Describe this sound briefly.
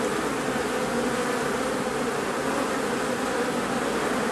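Many honeybees buzzing in flight around busy hive entrances: a steady, dense hum of wingbeats.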